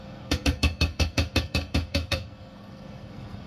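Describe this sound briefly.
Tin of coconut milk tapped against a frying pan to shake out the last of the milk.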